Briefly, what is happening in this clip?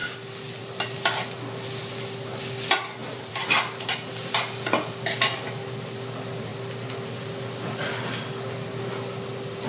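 Chiles, onion and garlic sizzling in oil in a large aluminium stockpot.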